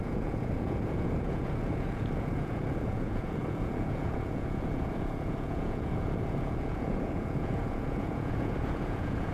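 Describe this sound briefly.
Motorcycle under way: steady engine and road noise, fairly even throughout.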